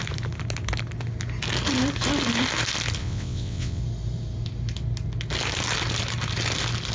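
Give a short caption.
Plastic packaging crinkling and rustling in several irregular bursts as it is handled and opened.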